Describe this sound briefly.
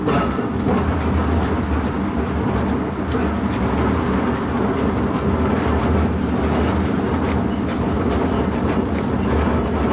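Horse tram's wheels rolling on the street rails, a steady rumble with some rattling clatter.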